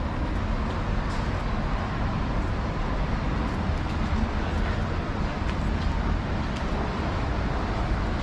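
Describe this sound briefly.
Steady road traffic noise of a city street, with faint footsteps ticking over it.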